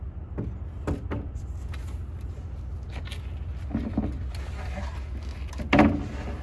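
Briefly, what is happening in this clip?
Scattered knocks and clatter of lumber and tools being handled, over a steady low hum.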